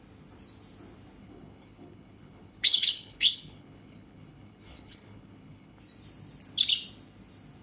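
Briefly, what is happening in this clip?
Lovebirds chirping.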